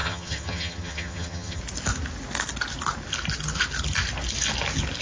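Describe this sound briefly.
A Bichon Frise chewing raw napa cabbage, many crisp crunches in quick clusters as he bites through the leaf.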